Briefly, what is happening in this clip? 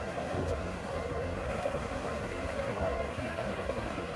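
Shantui DH17C2 crawler bulldozer's diesel engine running steadily under load while it pushes soil, with the rattle of its steel tracks.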